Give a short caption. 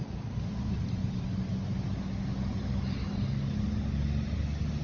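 A procession of Ford Falcon cars driving past slowly one after another, their engines running steadily.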